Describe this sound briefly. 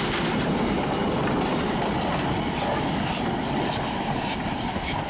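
Excursion train behind a 4-4-0 steam locomotive rolling past, its coach wheels clicking over the rail joints.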